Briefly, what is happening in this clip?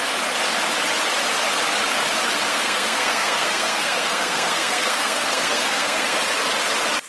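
Small waterfall spilling over rock ledges, a loud steady rush of water.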